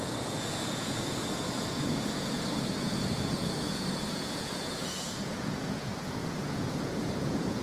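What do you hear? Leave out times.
Heavy summer downpour with thunder.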